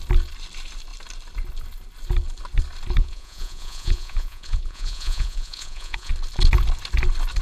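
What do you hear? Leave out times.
Mountain bike descending a rough, rocky trail: constant irregular rattling and knocking from the bike and camera mount as it hits rocks, over a steady low rumble of wind on the microphone.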